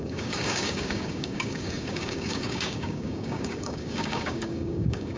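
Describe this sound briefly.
Footsteps crunching in snow, with irregular sharp cracks of twigs underfoot.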